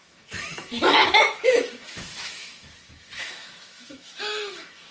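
Children laughing, loudest from about half a second to two seconds in, then a few softer laughs and vocal sounds.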